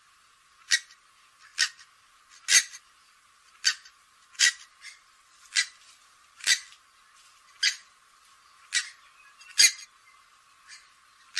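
Grey-headed swamphen giving a series of short, sharp calls, about one a second, with a few weaker notes between.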